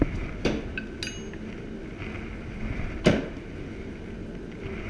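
Steel tomahawk heads clicking and clinking against each other as they are handled, with a ringing metal clink just after a second in. A little past three seconds, a loud thunk as a thrown tomahawk strikes the target.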